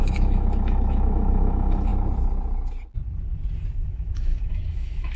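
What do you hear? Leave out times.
A car driving, heard from inside the cabin: a steady low engine and road rumble.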